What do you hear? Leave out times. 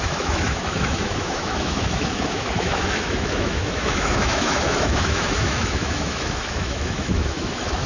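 Sea waves washing and surging over shoreline rocks, with wind buffeting the microphone.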